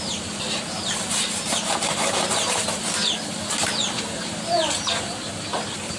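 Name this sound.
knife scaling fish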